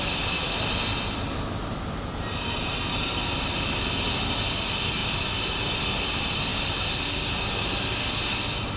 A short recording with a microphone i made.
Ústecký kraj, Severozápad, Česko, 26 November